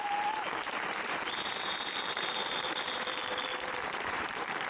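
A large outdoor crowd applauding steadily. A couple of long, steady tones sound over the clapping, a high one lasting about two seconds in the middle.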